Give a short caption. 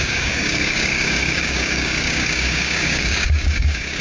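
Go-kart engine running at speed, heard from on board the kart: a steady drone that eases off briefly a couple of times.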